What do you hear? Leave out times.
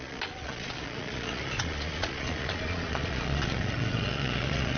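Busy street ambience.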